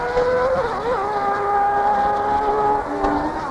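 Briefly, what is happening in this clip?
Racing car engines running at speed on a banked oval, several engines overlapping, their pitch sliding up and down as cars pass and dropping sharply a few times. The sound breaks off abruptly several times.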